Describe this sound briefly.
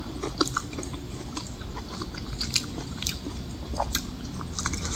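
A person chewing a steamed pork momo.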